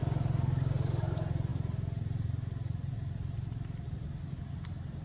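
A motor vehicle's engine running with a steady low drone, loudest about a second in, then slowly fading.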